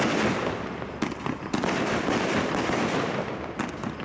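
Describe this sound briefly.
85-shot single-ignition consumer fireworks cake firing shot after shot.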